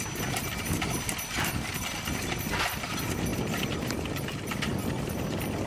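Wind buffeting the microphone with a low rumble, over irregular wooden clicking and clacking from wind-driven whirligigs turning their propellers and moving figures.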